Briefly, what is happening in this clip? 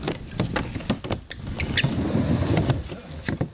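Skateboard wheels rolling on a plywood bank ramp.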